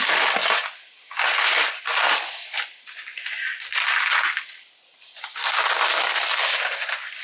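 Plastic poly mailer bag crinkling and rustling in irregular bursts as a box is pushed into it and the bag is smoothed and folded over, with short pauses between handlings.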